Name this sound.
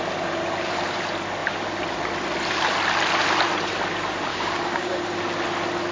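waves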